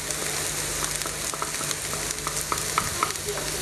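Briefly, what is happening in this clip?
Diced onion and garlic sizzling in hot olive oil in a frying pan, with a wooden spatula scraping and tapping against the pan as they are stirred.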